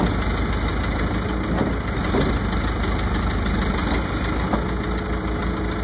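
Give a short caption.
John Deere 410D backhoe loader's diesel engine idling steadily, with a few sharp knocks from the working machine.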